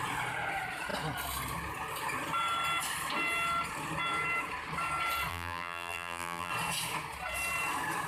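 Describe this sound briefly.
Sonking SK-100D wheel loader working.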